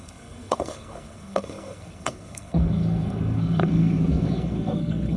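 Three sharp knocks about a second apart, a wooden spatula tapping stir-fried greens off onto a plate. Then, a little before halfway, a steady low hum sets in with faint short chirps over it.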